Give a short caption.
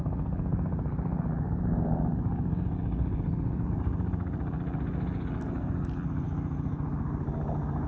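Distant helicopter in flight, its engine and rotors making a steady drone with a low rumble.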